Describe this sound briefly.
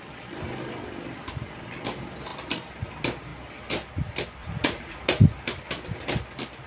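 Two Beyblade spinning tops battling in a plastic stadium.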